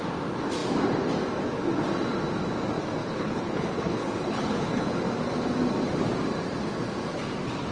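R68 subway train pulling into an underground station, a steady rumble of wheels on rails and running gear, with a few faint clicks.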